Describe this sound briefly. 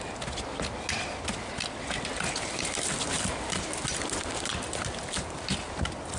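Footsteps and walking-pole plants crunching through dry leaves, grass and twigs.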